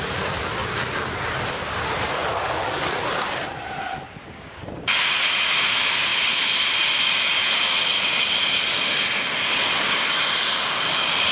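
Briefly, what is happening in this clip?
An English Electric Lightning's twin Rolls-Royce Avon turbojets at full power during a fast taxi run.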